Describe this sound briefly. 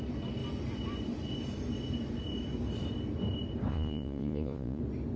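Inside a Sydney Trains Waratah carriage: a rapid series of high beeps.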